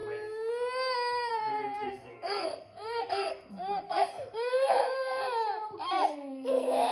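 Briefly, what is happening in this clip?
Baby crying in a run of wails.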